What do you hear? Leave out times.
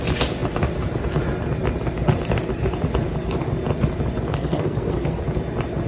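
Paper burning in a small cast iron cauldron, crackling with many small irregular ticks and pops over a low rumble.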